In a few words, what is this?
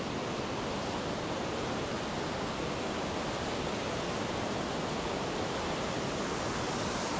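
river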